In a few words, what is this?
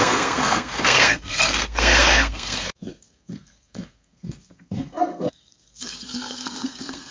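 chainsaw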